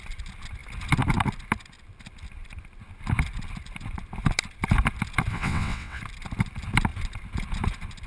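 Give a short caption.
Mountain bike running fast down a rough dirt trail: tyres rumbling on the dirt, with irregular sharp rattles and knocks as the bike is jolted over bumps.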